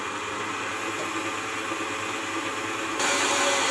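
Electric stand mixer running steadily, its wire whisk beating flour into a thick cake batter. It gets louder, with more hiss, about three seconds in.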